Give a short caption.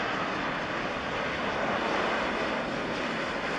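Boeing 787-8 jet engines on final approach, passing low overhead.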